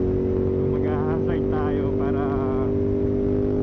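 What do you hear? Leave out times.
Ducati Scrambler's L-twin engine running at cruising speed from the rider's seat. Its note climbs slowly in pitch with three brief dips.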